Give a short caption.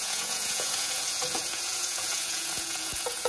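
Chopped onions sizzling steadily in hot fat with cumin seeds in a pot, stirred with a wooden spatula, with a few light taps of the spatula.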